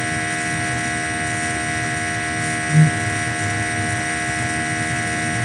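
Steady electrical mains hum with several fixed tones, and one brief low sound about three seconds in.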